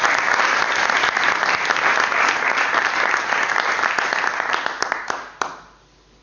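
Audience applauding, a dense patter of many hands clapping that fades out about five and a half seconds in.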